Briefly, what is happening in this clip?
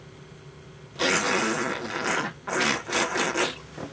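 Dachshund nuzzling against a person's jacket close to the microphone: rough rubbing and rustling in several short bursts.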